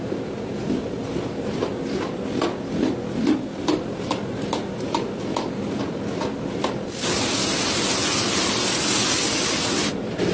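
A rug in soapy foam being scrubbed with a broom: a run of sharp strokes about two a second, then a steady hiss from about seven seconds in that breaks off briefly near the end.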